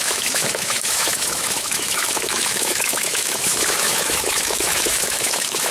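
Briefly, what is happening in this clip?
Water splashing and trickling steadily, with a fine pattering of small wet taps throughout.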